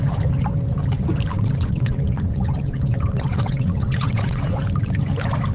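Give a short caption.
Underwater sound picked up by the camera in the sea: a steady low rumble of water with scattered crackles and clicks, trickling and bubbling, and a faint steady hum.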